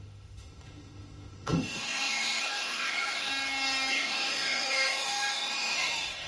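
Corded oscillating multi-tool switched on suddenly a little under two seconds in and running at a steady high buzz as it cuts through the plaster corner. Near the end it is switched off and its pitch falls as it winds down.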